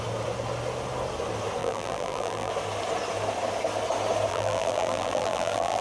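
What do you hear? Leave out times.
Steady rush of flowing water.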